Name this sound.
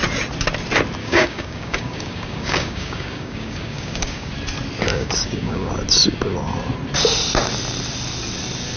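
TIG welder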